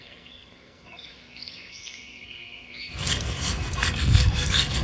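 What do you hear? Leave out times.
Uttapam batter frying on a hot tawa.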